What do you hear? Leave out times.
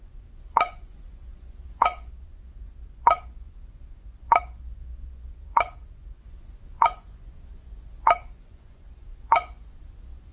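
Film-score ticking.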